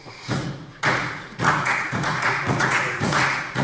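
Scattered applause from part of a parliamentary chamber, starting about a second in and heard muffled through the lectern microphone.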